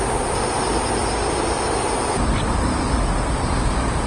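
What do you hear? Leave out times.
Steady rumble of distant vehicles.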